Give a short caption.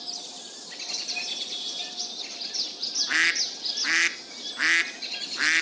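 Large birds calling.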